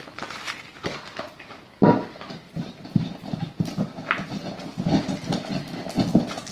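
Pestle grinding pigment into oil paint in a bowl: a steady run of quick scraping, knocking strokes, with one sharp knock about two seconds in.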